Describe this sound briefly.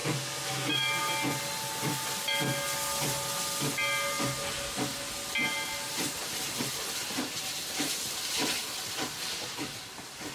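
Virginia & Truckee No. 25 steam locomotive hissing steam.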